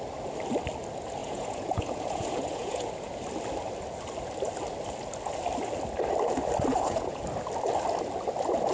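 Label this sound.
wading water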